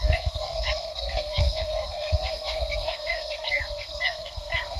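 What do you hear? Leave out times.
Night chorus of frogs and insects.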